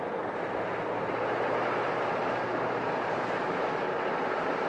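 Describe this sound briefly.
Steady road noise inside a moving car.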